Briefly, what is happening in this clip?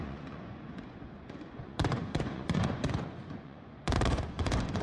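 Building implosion: demolition charges going off in a rapid string of sharp cracks and bangs.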